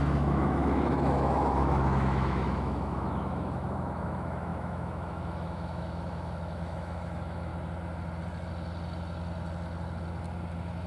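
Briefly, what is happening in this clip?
John Deere 7920 tractor's six-cylinder diesel engine running steadily under load while pulling a trailed field sprayer.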